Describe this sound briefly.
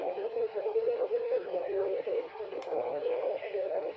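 A weather radio broadcast voice reading a weather bulletin through the small speaker of a Midland weather alert radio. It sounds narrow and thin, with a few short pauses between phrases.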